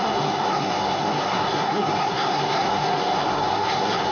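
Orion AR205 Orionette valve radio tuned between stations: a steady mains hum and faint hiss from its loudspeaker, with a few light crackles and no station coming through.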